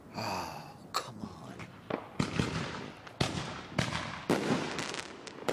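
Fireworks going off overhead: a quick, irregular series of about ten sharp bangs and cracks, each with a short echoing tail.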